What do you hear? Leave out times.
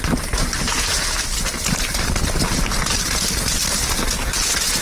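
Mountain bike descending a rough technical trail: tyres on dirt and rock, with the bike rattling and knocking over bumps and a heavy low rumble of wind on the microphone.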